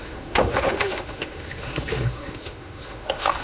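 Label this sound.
fish in basin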